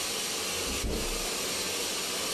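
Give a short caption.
Hair dryer blowing steadily, an even hiss.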